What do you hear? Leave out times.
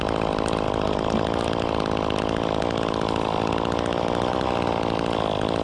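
Chainsaw running in a tree.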